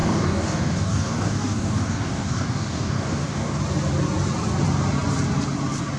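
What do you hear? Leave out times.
A motor vehicle passing.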